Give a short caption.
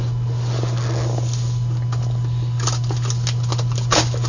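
A sealed cardboard trading-card box being handled on a table.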